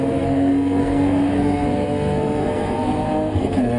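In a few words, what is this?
car engine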